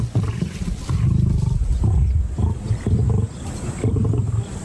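Lions growling at a carcass, several deep growls one after another: a feeding squabble as a young male lion forces his way in among the lionesses.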